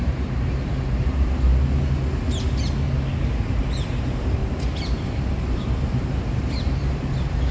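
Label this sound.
outdoor ambience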